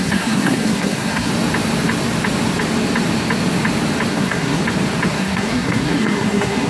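Semi-truck's diesel engine running steadily, heard from inside the cab, with a regular light clicking about three times a second over it.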